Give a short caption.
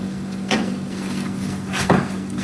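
Kitchen handling noises: a few scattered knocks and clicks.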